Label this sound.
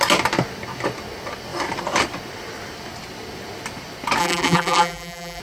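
craft supplies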